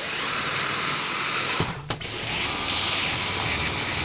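Dyson cordless stick vacuum running with its Soft Roller cleaner head: a steady rush of air under a high motor whine. It cuts off briefly about two seconds in, then starts again.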